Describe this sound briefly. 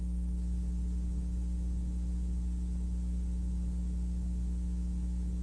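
Steady electrical hum with faint hiss on a silent film's soundtrack, with no sound from the scene itself.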